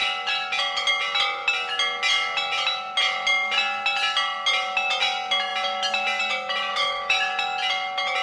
Laxman Jhula, Rishikesh, Uttarakhand, Inde - Rishikesh - Trayambakeshwar, Om Shiv Pooja bhandar
Rishikesh
Trayambakeshwar, Om Shiv Pooja bhandar
Ambiance